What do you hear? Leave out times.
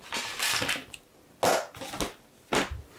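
A hand file scraping on a thin metal blade in a few short strokes.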